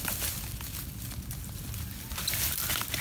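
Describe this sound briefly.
Dry grass, reeds and net rustling and crackling as a snare net is pulled up out of overgrown vegetation.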